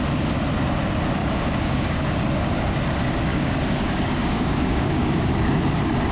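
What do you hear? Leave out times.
Combine harvester running steadily, a loud continuous engine and machinery drone with a low rumble.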